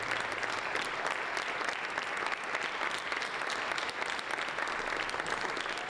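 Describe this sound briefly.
Theatre audience applauding a curtain call.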